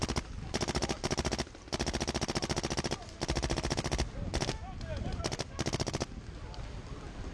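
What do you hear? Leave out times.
Paintball markers firing in rapid strings of shots.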